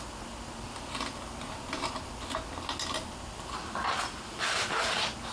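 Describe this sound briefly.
Hand ratchet bit driver clicking as it winds in a brake caliper mounting bolt. Scattered clicks and handling noises come first.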